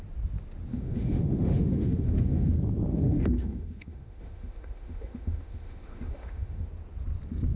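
Wind rumbling on the microphone, with water lapping at a kayak hull. The rumble is strongest in the first half, and a single sharp click comes about three seconds in.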